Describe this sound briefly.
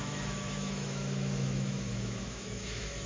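Low steady hum that swells and fades slightly, with a few faint ticks.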